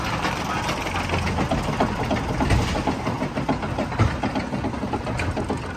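Small steel family roller coaster train rumbling and clattering on its track as it climbs, with many irregular clicks and knocks over a steady low rumble.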